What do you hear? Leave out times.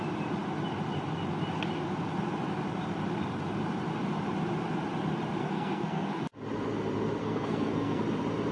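Diesel engine of a JCB 3DX backhoe loader running steadily under work.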